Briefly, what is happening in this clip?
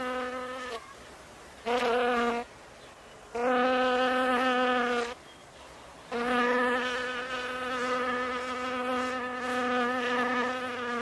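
A buzzing, insect-like held tone at one steady pitch.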